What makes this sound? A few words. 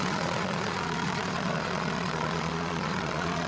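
tractor engine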